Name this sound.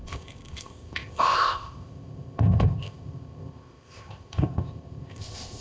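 crow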